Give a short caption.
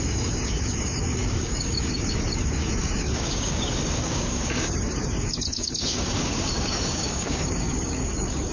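A steady outdoor hiss and rumble with a bright high band.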